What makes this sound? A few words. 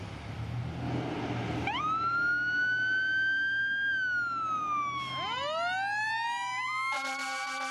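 fire engine siren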